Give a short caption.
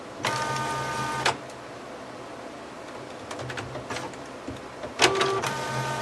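Epson inkjet printer's mechanism running.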